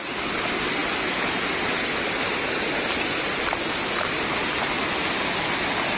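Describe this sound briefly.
Waterfall rushing steadily, with a few faint clicks.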